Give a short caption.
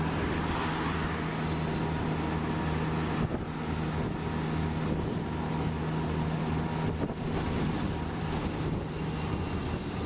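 Auto-rickshaw's small engine running under a ride, heard from inside the open cabin amid road and traffic noise.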